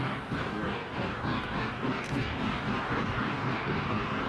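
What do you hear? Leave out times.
A Norfolk & Western steam locomotive working, with an even rhythm of exhaust chuffs.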